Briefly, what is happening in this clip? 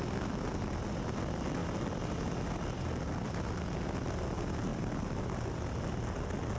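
Motorcycle engine running at a steady cruise under heavy wind rush over the microphone.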